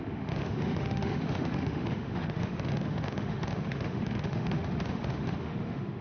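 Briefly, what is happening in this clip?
Closing barrage of an aerial fireworks display.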